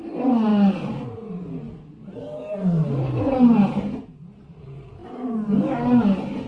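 A large animal's deep calls, about four of them, each about a second long and sliding down in pitch, with short pauses between.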